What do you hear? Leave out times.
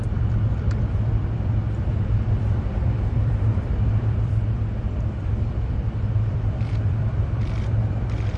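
Loud, steady low mechanical rumble with a constant hum, like idling vehicle engines.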